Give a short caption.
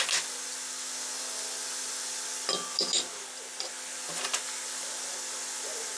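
Metal clicks and knocks of a bearing puller being fitted over a ceiling fan's bearing and turned to draw the jammed bearing out of its housing, a few sharp ones scattered through.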